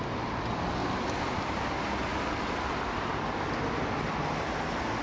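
Steady rushing noise of wind and tyres on asphalt, picked up by a handlebar-mounted camera on a road bike while riding.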